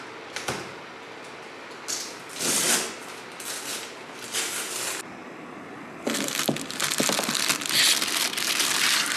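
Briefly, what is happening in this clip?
A cardboard box being opened and handled, with a few short scrapes and knocks.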